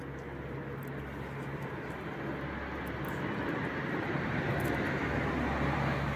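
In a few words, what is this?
car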